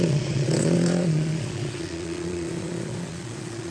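A motor vehicle's engine running, loudest in the first second and a half with a brief rise in pitch, then fading to a steady, quieter hum.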